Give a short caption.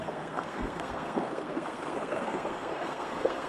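Steady rush of a fast-flowing river.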